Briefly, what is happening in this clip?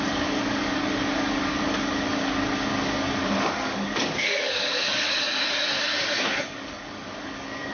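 Heckler & Koch BA 40 vertical machining center running with a steady hum.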